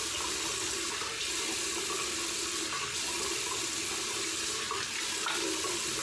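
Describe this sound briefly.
Bathroom tap running steadily into a sink while a clay face mask is rinsed off by hand.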